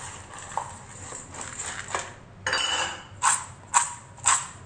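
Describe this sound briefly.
A steel spoon stirring crisp fried chana dal in a stainless steel bowl.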